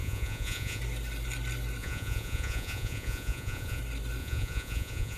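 An IBM 5150's 5.25-inch floppy drive whirring steadily as the DOS SYS command reads the system files off the boot disk, over the constant low hum of the computer's power-supply fan.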